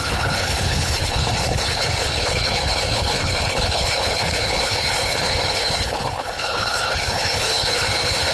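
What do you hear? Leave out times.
Onboard sound of a radio-controlled rally car driving on a dirt track. The motor runs with a high whine that rises and falls in pitch as the car speeds up and slows, over the rattle and rumble of the chassis on rough dirt.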